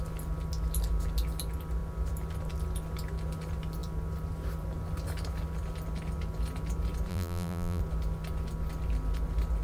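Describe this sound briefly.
Scattered light clicks and taps over a steady machine hum.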